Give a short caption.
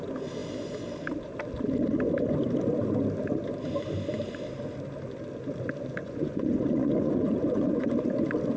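Scuba diver breathing through a regulator: a short hiss with each inhale and a longer bubbling rumble as the exhaled air bubbles out, about six breaths in all.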